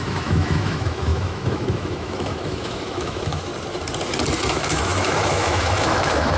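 Model InterCity HST train running on the layout's track: the motor hums and the wheels click over the rail joints. There are a few clicks about four and a half seconds in, and it gets louder from there as the train comes past.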